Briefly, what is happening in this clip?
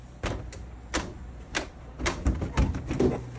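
A glass door being opened and a Labrador retriever pushing in through it.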